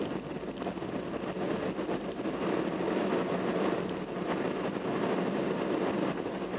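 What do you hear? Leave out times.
Car interior noise while driving steadily: the engine hum and tyre rumble of the car, heard from inside the cabin.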